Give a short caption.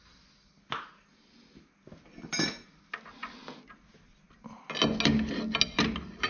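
Steel hand tools and loose gearbox parts clinking and knocking as a tractor gearbox is taken apart, in scattered single clinks with short pauses.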